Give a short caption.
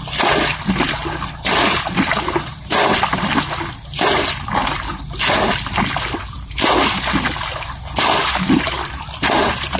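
Water sloshing and splashing in quick, irregular splashes.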